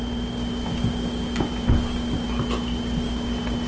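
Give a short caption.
A dog and a kitten play-fighting on a wooden floor: scattered soft knocks and scuffles.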